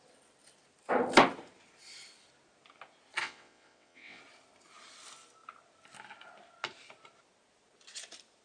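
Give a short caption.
Kitchen knife striking a wooden cutting board as vegetables are sliced.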